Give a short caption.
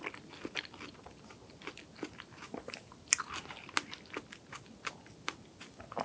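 Close-miked eating of soft chocolate strawberry cake: chewing with many irregular sticky mouth smacks and clicks, and wooden chopsticks cutting into the cake.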